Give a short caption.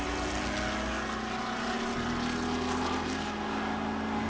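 Ford GT40 Mk II's 7-litre V8 race engine running flat out at near top speed, a steady engine drone.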